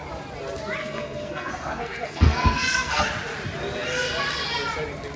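Children's voices and chatter in the background, with a sudden low thump about two seconds in.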